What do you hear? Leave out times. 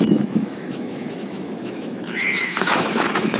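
Spinning reel cranked fast on a lure retrieve, its gears whirring with a thin high whine.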